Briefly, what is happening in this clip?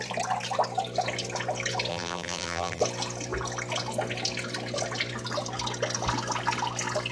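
Water running and trickling steadily over a constant low electrical hum.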